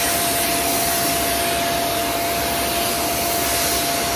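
Pet grooming vacuum with its hose-mounted clipper attachment running on a dog's coat: a steady suction rush with a constant whine.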